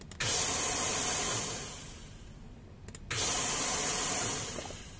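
Homemade mist-free coolant spray system on a milling machine hissing in two bursts, each opening with a click and then tailing off over about a second, as the coolant is switched on from the control.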